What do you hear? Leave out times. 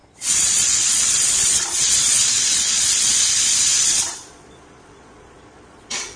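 Pressure cooker whistling.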